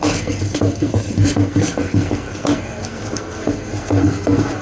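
Steel spoon beating thick rice and urad dal batter in a steel bowl: a run of irregular wet slaps and light clinks against the bowl, about two a second.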